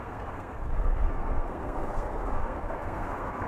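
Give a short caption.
Airliner noise: a steady rush with a deep rumble underneath, swelling and easing unevenly in loudness.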